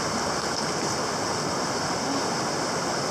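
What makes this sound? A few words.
stream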